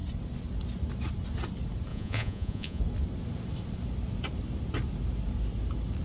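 Steady low rumble with scattered short, light clicks and ticks, the loudest about two seconds in.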